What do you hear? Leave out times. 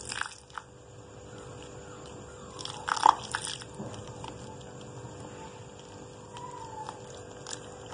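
Metal spoon stirring a thick flour-and-water batter in a glass bowl.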